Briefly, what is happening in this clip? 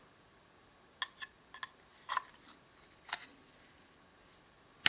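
Handling clicks and taps as a steel leather knife with a wooden handle is slid into its wild apricot wood sheath: a few light clicks.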